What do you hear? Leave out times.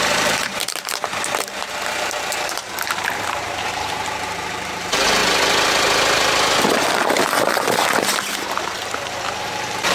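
Hard plastic toys cracking and snapping as a car tyre rolls over and crushes them, in about five short bursts of sharp cracks, over the car's engine idling steadily.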